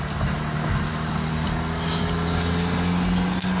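Insects keep up a steady high-pitched drone under a low steady hum, which grows slightly louder over the first two seconds and then eases off.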